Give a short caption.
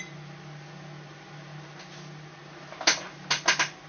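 Solder fume extractor fan running steadily with a low hum while it draws off smoke.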